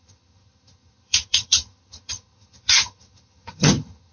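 A hand crimping tool clicks three times in quick succession, then a few lighter clicks and taps of handling, and a heavier knock near the end as the tool is set down on the table.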